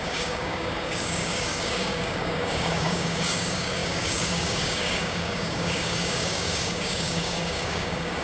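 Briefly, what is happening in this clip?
A train running past on the rails.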